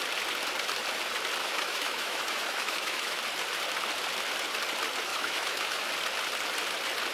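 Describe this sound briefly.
Small waterfall trickling and splashing down a bank: a steady, even hiss of falling water that does not change.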